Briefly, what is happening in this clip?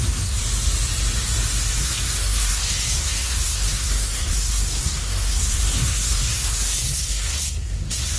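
Gravity-feed paint spray gun hissing steadily as it sprays paint, over a steady low rumble.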